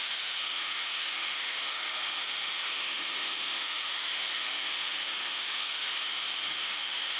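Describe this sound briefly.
Electric sheep shears running steadily as they cut through a ram's wool.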